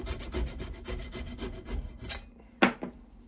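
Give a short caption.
Bow hacksaw cutting through the wooden axe handle end that sticks out of the axe head's eye, with fast steady strokes and a faint ringing from the blade.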